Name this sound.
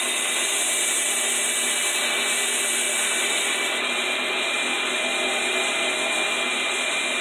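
belt grinder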